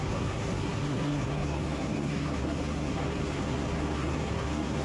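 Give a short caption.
A motorized outrigger banca's engine running steadily under way, heard on board as an even drone with a steady hiss over it.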